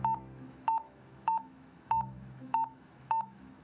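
Motorola RMU2080D two-way radio giving a short key beep with each press of its B button: seven evenly spaced beeps, about one every 0.6 s. Each beep steps the programmed frequency up by one value.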